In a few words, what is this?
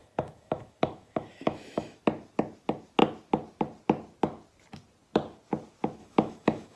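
fork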